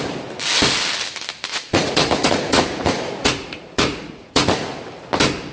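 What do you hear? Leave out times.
240-shot fireworks cake firing.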